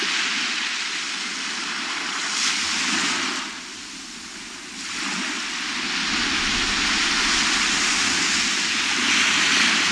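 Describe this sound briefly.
Small waves breaking and washing up on a sandy beach.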